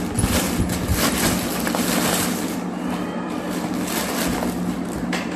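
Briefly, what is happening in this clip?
Thin plastic bags crinkling and rustling as hands pull them open inside a cardboard box, with scattered sharp crackles and clicks, over a steady low hum.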